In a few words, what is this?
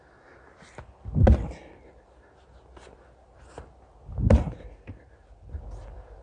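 splitting maul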